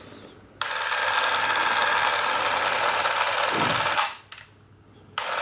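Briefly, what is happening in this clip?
Bauer S 204 XL Super 8 camera's film-drive motor running in four steady whirring runs.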